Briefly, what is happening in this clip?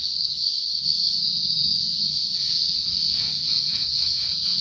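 A steady, high-pitched insect chorus.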